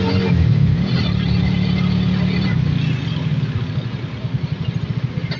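A vehicle engine running close by with a fast, even chug. It eases off a little about halfway through, then picks up again.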